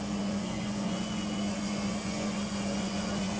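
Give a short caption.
Logik front-loading washing machine in its spin cycle.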